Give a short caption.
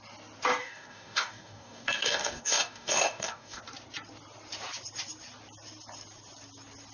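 A glass jar with its lid being handled on a table.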